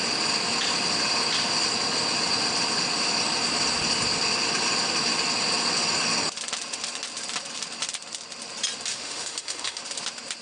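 A steady motor-like whir with a high whine, which stops abruptly about six and a half seconds in. It is followed by a run of irregular small clicks and crackles from the burning charcoal of a blacksmith's forge.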